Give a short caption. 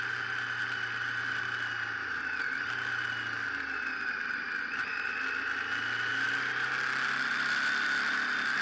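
Motorcycle engine running on a winding mountain descent, its revs rising and falling several times through the bends, under steady wind and road noise on the bike-mounted camera.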